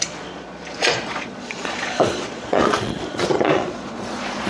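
Chef's knife chopping through a fish's neck bone against a plastic cutting board to take the head off: four sharp knocks with a brief clatter, the loudest a little past the middle.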